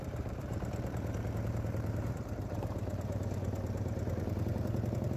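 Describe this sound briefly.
German World War II-era sidecar motorcycle's engine running steadily while being ridden.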